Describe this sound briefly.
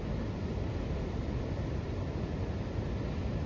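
Floodwater rushing out through the open spillway gates of a dam and churning in the river below: a steady, unbroken rush of water.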